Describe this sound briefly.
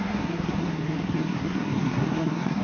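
Husqvarna riding lawn mower engine running steadily.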